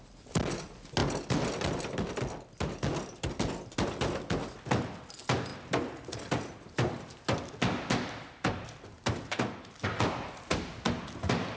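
A heap of fresh tomatoes being pounded to a pulp: a long run of wet thumps, about two a second.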